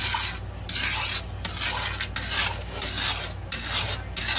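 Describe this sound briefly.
Metal tongs scraping and stirring around the bottom of a cast-iron skillet through a thin sauce: a continuous rasping made of many short, irregular strokes, over a steady low hum.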